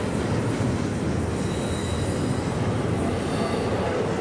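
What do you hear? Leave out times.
Double-stack intermodal well cars of a freight train rolling past steadily, with continuous rumble and rattle of wheels on rail and joints.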